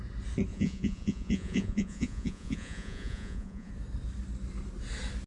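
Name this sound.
dog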